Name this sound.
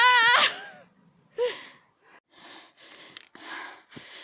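woman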